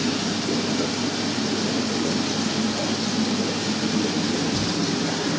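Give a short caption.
Steady, even rushing noise of a fish-tank room's aeration and water-circulation equipment, unchanging throughout.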